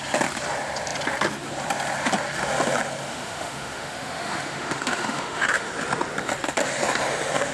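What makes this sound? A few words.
skateboard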